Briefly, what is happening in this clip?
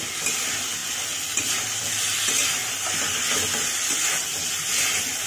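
Potato and cauliflower pieces sizzling in oil and spice masala in a pan while being stirred, the spatula scraping and knocking against the pan now and then.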